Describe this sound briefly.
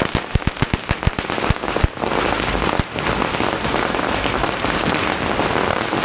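Strings of firecrackers going off without pause.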